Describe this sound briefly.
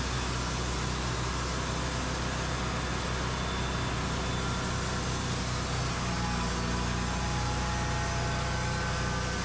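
Wood-Mizer LT35 sawmill's engine running steadily.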